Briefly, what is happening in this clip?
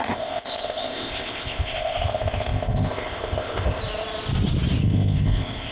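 Honeybees buzzing in a steady hum that fades in and out, with small birds chirping throughout.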